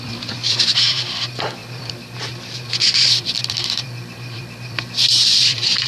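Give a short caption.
Union Ngok Kee hugger ceiling fan's large cast-iron spinner motor running on medium speed with a steady, slightly pulsing hum.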